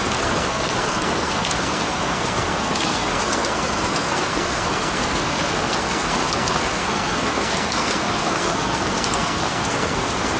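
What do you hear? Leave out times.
Steady rain falling.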